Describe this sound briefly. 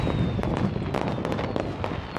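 Fireworks and firecrackers going off at many points at once: an unbroken stream of bangs and crackles.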